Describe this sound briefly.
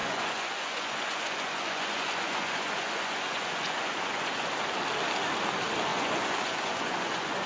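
Steady rushing outdoor noise of a busy city plaza, with indistinct crowd voices mixed in.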